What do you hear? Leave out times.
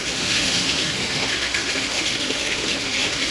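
Water running from a handheld shower head and splashing into a shower pan.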